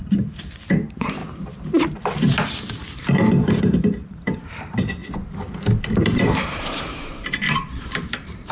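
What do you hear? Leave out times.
Irregular plastic and metal clicks, taps and scraping as pliers grip and twist a halogen H7 headlight bulb, working its locking tab free from the headlight housing.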